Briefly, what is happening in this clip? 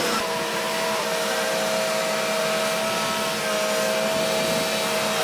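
Wheeled log loader's engine and hydraulics running steadily with a whining tone as the grapple swings logs.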